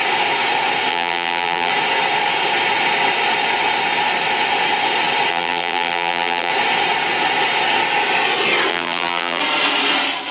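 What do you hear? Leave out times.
Handheld gas torch on a yellow cylinder burning with a loud, steady hiss while heating a fluxed copper cap to sweat the solder joint.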